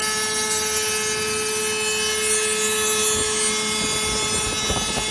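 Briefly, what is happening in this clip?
CNC machine's spindle motor running with a steady whine and several higher overtones over a mechanical hum.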